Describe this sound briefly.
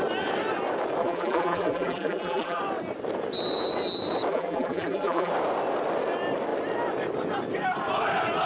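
Ambient sound from a lacrosse field during a stoppage: a steady murmur of many distant voices from players, benches and spectators.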